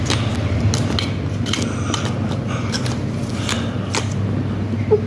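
Irregular light clicks and rustles as a cat plays with a string toy on a mat, over a steady low hum.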